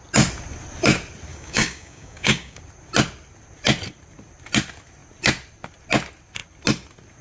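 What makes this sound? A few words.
machete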